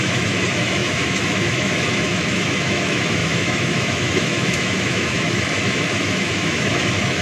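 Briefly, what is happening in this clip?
Stone pestle (ulekan) grinding fried sambal ingredients in a stone mortar (cobek): a steady crushing and scraping.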